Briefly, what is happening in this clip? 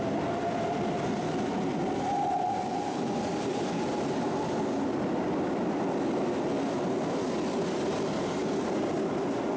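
Keihan 13000-series electric train pulling out of the station and accelerating past.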